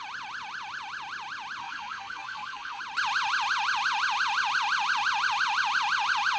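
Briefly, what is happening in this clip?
Avro Shackleton stall warning tone generator sounding a warbling, frequency-modulated tone whose warble quickens as the simulated angle of attack rises.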